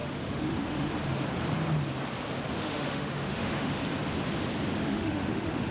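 Rough surf breaking and washing at an inlet, with wind buffeting the microphone. A faint low hum comes and goes underneath.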